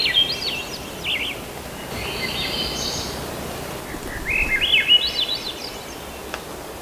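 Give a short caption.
Swainson's thrush singing.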